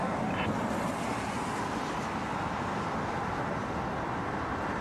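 Steady, even roar with no distinct tones: the din of an airfield, with a taxiing Airbus A380's jet engines blended with traffic noise.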